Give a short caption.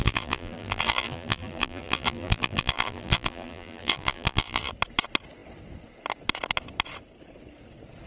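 Ibis Mojo HD mountain bike rattling as it rolls down a dry dirt trail: many rapid, irregular clicks and knocks from the bike going over bumps, over a steady rushing noise.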